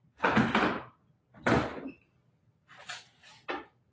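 Refrigerator door being opened and its contents handled: two loud clunks and rattles in the first two seconds, then a few softer knocks.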